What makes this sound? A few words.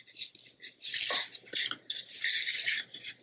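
paintbrush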